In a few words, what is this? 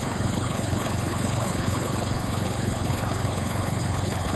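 lawn mower engine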